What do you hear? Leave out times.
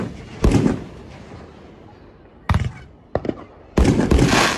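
Fireworks going off: a run of sharp bangs at uneven intervals, each trailing off.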